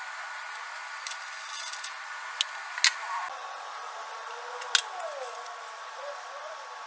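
Hand tools and wooden table legs being handled: a few light, sharp clicks and taps, the loudest about two and a half seconds in and again about four and a half seconds in, over a faint steady hum.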